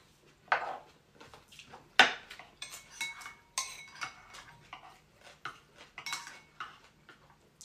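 Metal spoons and forks clinking and scraping against ceramic bowls and plates in a quick run of separate clinks, the sharpest about a half and two seconds in, some ringing briefly.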